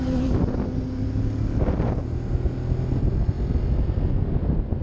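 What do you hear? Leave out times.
Ducati Monster 1200's L-twin engine running under way.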